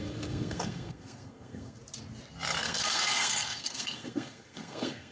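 Metal wire rack being picked up: about a second of metal rattling and scraping near the middle, then a few light clicks.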